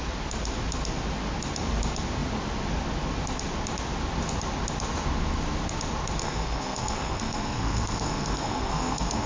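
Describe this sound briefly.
Computer mouse button clicked again and again at irregular intervals, many clicks coming as quick pairs of light ticks, over a steady low hum.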